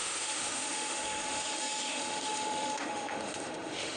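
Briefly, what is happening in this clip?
Water poured in a stream into a hot stainless steel pot of fried spices and caramelised sugar, hissing and sizzling as it hits the hot pan.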